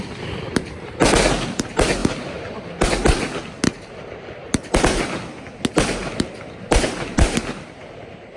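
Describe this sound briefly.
Fireworks display.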